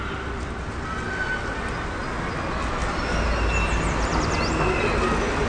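Steady outdoor ambience: a low rumble under an even hiss, with a few short high chirps about three and a half seconds in.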